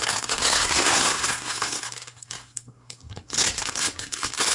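Packaging crinkling and rustling as craft supplies are handled, pausing for about a second midway and then starting again.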